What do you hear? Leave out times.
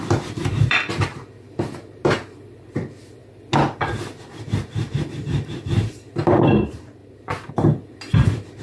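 Wooden rolling pin rolling out a thin round of flour-dusted dough on a kitchen countertop: a low rolling rumble in long stretches, broken by many sharp wooden knocks and taps as the pin is lifted, set down and the dough handled.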